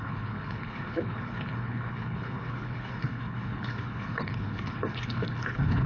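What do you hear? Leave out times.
Ducks feeding at a water tub, with a few scattered clicks and short quacks.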